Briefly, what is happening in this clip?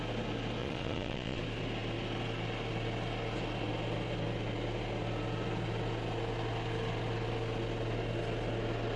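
Cotton candy machine running: its motor and spinning head give a steady, unchanging hum as sugar floss is spun out into the steel bowl.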